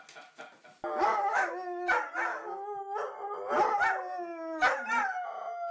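A person laughing briefly, then from about a second in, a basset hound and a black dog howling together: long, overlapping howls that bend up and down in pitch.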